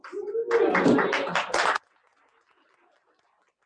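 A burst of laughter, rapid and repeated at about five pulses a second, lasting under two seconds and cut off suddenly.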